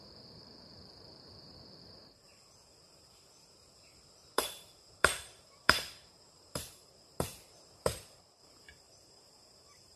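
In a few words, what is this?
handsaw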